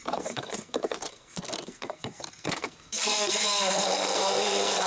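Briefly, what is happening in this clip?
Knocks and scrapes of rotten flooring and debris being pried and pulled out.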